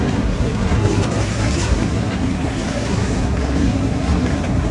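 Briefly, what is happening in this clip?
Fast passenger ferry Horizon 10 passing close by: a steady low rumble and the rush of its bow wash through the water, with wind on the microphone.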